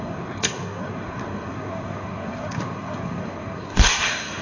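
Hand pop rivet gun setting a blind rivet: a faint click about half a second in, then one loud sharp crack near the end as the rivet stem snaps off and the rivet is set.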